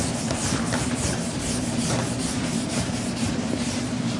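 Chalk scratching on a chalkboard in a run of short, faint strokes as figures are written, over a low steady hum; a brief louder noise near the end.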